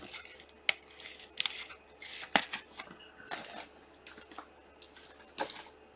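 Trading card being handled in clear plastic sleeves and a rigid plastic holder: short crinkling rustles of plastic with a few sharp clicks.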